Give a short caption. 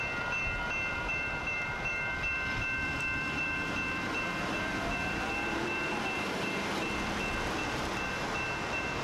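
Several grade crossing warning bells ringing together in a steady, rhythmic clang.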